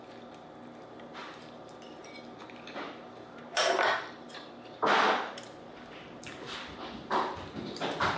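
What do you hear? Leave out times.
Dungeness crab shell being cracked and picked apart by hand and with a metal crab cracker.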